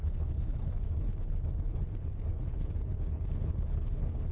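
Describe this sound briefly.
Tyres on a gravel road heard from inside a moving car.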